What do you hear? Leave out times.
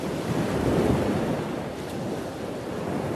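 Ocean surf: waves washing in.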